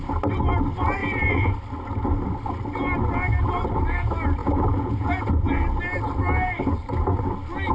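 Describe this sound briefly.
Dragon boat crew paddling at race pace, about 70 strokes a minute, the paddle blades splashing through the water. Voices call out over the strokes throughout.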